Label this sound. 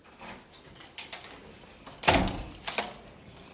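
dog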